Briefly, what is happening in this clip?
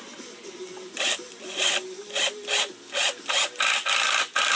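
Cordless drill driving a screw into a spruce board in short pulses of the trigger, the screw grinding into the wood.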